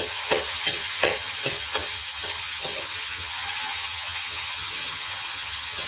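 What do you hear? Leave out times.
Chopped onions sizzling in hot oil with cumin seeds in a metal kadhai, with a steady hiss.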